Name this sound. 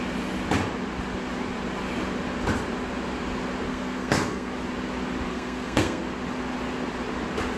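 boxing gloves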